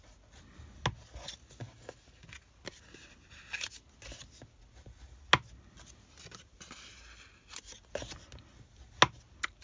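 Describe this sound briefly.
Cardstock panels being folded along score lines and burnished with a bone folder, with soft rubbing and scraping of the folder over the paper. Scattered light taps and clicks come as the panels are pressed and set down on the craft mat.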